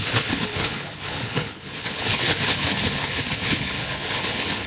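Clear plastic bag of cucumbers, salt, garlic and herbs shaken hard to mix the seasoning through: the bag crinkles and rustles continuously with the contents tumbling inside.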